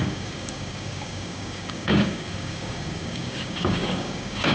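Plastic cups being handled on a kitchen counter: a few sharp knocks and clatters, the loudest near the end.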